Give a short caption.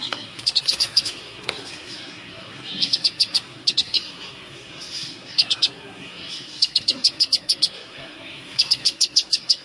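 Black-bellied whistling duck chick giving its distress call, the call of a lost chick: runs of rapid, high peeps in groups of several, with short pauses between the groups.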